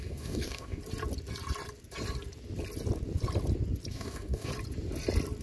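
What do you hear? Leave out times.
Milk squirting from a cow's teats into a steel pot under hand milking, a quick, uneven run of short squirts.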